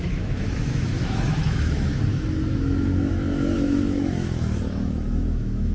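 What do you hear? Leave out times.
Street traffic: motor vehicle engines running close by as a steady rumble.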